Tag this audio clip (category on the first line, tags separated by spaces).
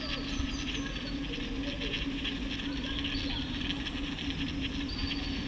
Soundscapes > Nature
raspberry-pi modified-soundscape nature sound-installation weather-data natural-soundscape field-recording alice-holt-forest Dendrophone artistic-intervention soundscape data-to-sound phenological-recording